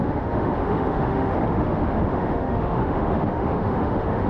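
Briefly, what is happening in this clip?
Wind rushing steadily over the microphone of a camera carried on a moving bicycle.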